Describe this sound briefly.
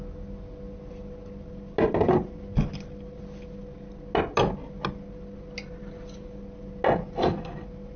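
Glass storage jars being set down on and moved along a cabinet shelf.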